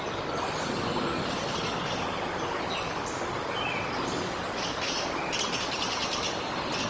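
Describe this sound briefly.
Outdoor nest-cam ambience.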